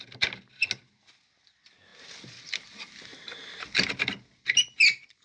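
Wooden hutch doors with wire mesh being shut and their metal sliding bolts worked by hand: a few sharp clicks and knocks, some rustling, then louder knocks and a brief metallic scrape of a bolt sliding home near the end, the loudest sound.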